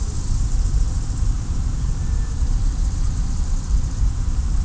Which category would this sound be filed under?
Soundscapes > Nature